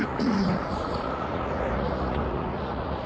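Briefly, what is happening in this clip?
Steady road traffic noise from vehicles at an intersection.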